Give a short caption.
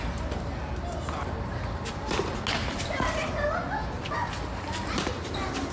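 Tennis balls struck by racquets and bouncing on a hard court during a doubles point.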